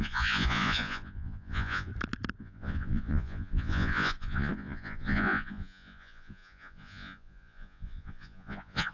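Water sloshing and splashing around a diver moving at the surface against a boat's hull, heard through a waterproof camera housing. It is loud and uneven for about six seconds, then goes much quieter, with a couple of sharp knocks near the end.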